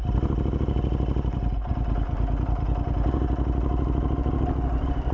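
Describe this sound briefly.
The parallel-twin engine of a Royal Enfield Interceptor, big-bored to 865cc and fitted with high-flow headers and mufflers, running steadily as the bike is ridden.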